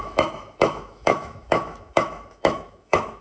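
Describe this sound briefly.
Claw hammer striking at a round wooden roof pole.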